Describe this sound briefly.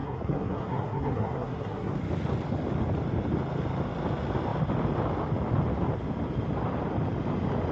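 Loud, steady engine running and road noise from a vehicle on the move, with a fast even rattle and no break.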